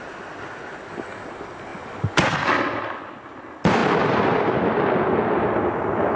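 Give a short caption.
Funke Kolpo 45 Spezial salute firework.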